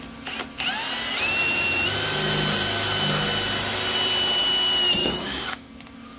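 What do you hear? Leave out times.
Cordless drill boring a hole through an aluminum tube wall in two runs.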